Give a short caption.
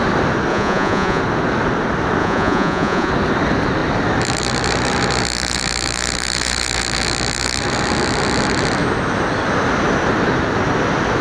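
Onboard audio of an FPV model aircraft in flight: a steady rush of wind and propeller noise, with a motor whine that slowly rises and falls in pitch.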